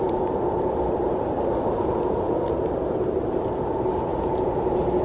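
Steady snowstorm wind, an even rushing noise weighted to the low and middle range, with a few faint ticks above it.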